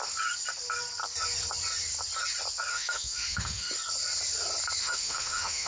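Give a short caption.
A serrated knife cutting rounds off a hand-held eggplant, heard as a run of many short clicks and scrapes. Behind it is a steady high-pitched insect chorus.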